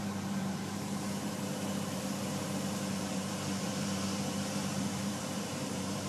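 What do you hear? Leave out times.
Cessna 182's six-cylinder piston engine and propeller running steadily on landing approach, heard inside the cockpit with rushing air noise.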